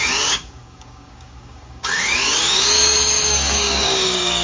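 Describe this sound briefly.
Milwaukee cordless press tool crimping 1-inch press copper fittings.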